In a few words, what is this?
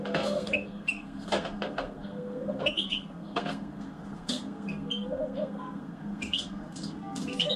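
goldfinch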